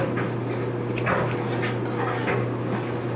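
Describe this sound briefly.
Haircutting scissors snipping through hair, a handful of short, irregular snips.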